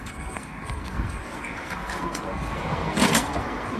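Street noise while a city bicycle is wheeled along, with faint voices. A little over three seconds in comes one short, loud clatter.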